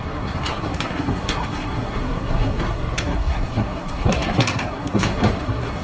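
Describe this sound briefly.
Riding aboard a DOTTO road train: the wagons rattle and knock continuously as they roll along.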